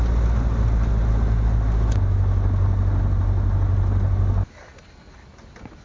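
Light single-engine airplane's piston engine and propeller running at low power, heard from inside the cabin as a loud, steady low drone. Its pitch steps down about two seconds in, and the sound cuts off suddenly about four and a half seconds in, leaving quiet outdoor background.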